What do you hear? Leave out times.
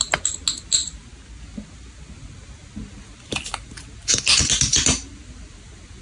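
Slime being pressed and worked by hand, giving off short, sharp clicking pops.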